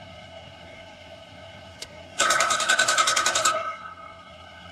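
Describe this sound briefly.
Hydraulic post driver on a Yanmar mini excavator hammering a steel solar-array pier into the ground.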